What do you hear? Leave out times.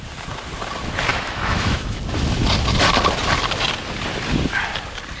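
Wind rushing over the microphone as a skier drops down a steep slope, with the skis running through powder snow.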